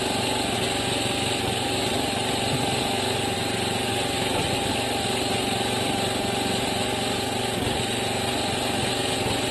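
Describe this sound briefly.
Small engine of a homemade log splitter running steadily.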